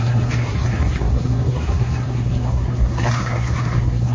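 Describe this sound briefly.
Small waves lapping softly at the shoreline.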